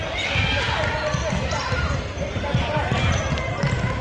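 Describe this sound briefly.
Basketball game in a gym: a ball bouncing and players' feet on the hardwood court, under continuous overlapping shouts and chatter from players and spectators, echoing in the large hall.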